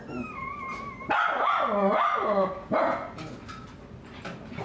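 Coton de Tulear puppies vocalising: a thin, wavering high whine, then a loud run of yapping barks starting just over a second in, and one more bark near three seconds.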